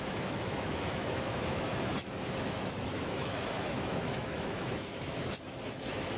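EX-2400 automatic carton folder-gluer running, a steady dense mechanical noise from its belts and rollers as corrugated cardboard blanks feed through. Two short high squeaks that slide down in pitch come about three-quarters of the way in.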